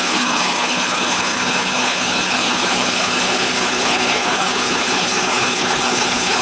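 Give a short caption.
Freshly rebuilt, liquid-cooled Honda EV6010 generator engine running steadily at constant speed on its first break-in run, a level hum made of several fixed tones.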